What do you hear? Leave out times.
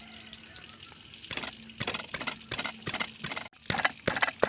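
Wooden pestle pounding in a clay mortar.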